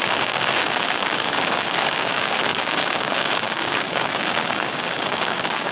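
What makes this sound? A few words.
rain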